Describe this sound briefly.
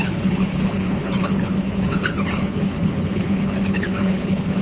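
A small monkey squealing in four short, high-pitched calls over the steady drone of a boat engine.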